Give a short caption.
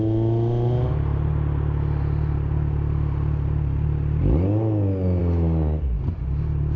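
Kawasaki Z900's inline-four through a Yoshimura full exhaust system, accelerating hard several times, its pitch climbing on each pull and dropping back at the upshift, with one quick rev that rises and falls.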